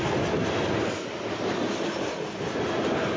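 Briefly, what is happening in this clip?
Freight train's coal hopper cars rolling past at close range: a loud, steady rumble of steel wheels on rail with a rhythmic clickety-clack over the joints and faint high wheel squeal.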